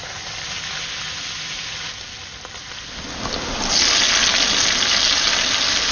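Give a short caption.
Food sizzling and frying in a wide, shallow metal pan over a fire.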